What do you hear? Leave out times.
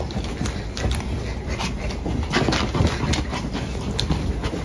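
A small Maltese dog panting.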